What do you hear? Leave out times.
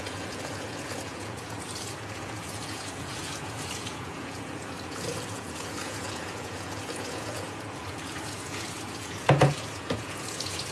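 Water and sudsy clothes churning steadily in a top-load washing machine's drum as it agitates.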